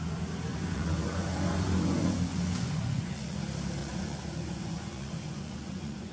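A motor vehicle's engine passing by: a steady hum that grows louder to a peak about two seconds in, then fades away.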